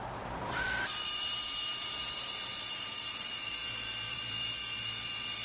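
Pneumatic air tool on a shop air hose spins up about half a second in, then runs at full speed with a steady high-pitched whine.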